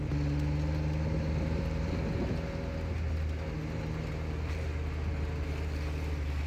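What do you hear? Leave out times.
SUV engine running under load as it drives slowly over a muddy, rutted dirt track, its note stepping up and down several times as the throttle or gear changes, with tyres crunching over gravel and mud.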